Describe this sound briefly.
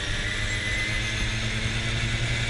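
Quad bike engine running while being ridden on a paved road.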